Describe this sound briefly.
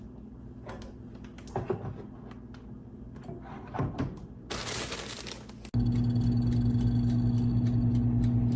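Plastic packaging crinkling and rustling as items are unwrapped and handled, with scattered clicks and taps.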